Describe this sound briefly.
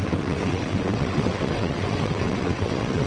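BMW R1200GS motorcycle riding at road speed: a steady wind rush over the microphone on top of its flat-twin engine running.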